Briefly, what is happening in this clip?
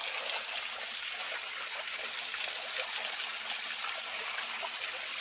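Spring water pouring steadily through a carved stone spout, a continuous rushing splash.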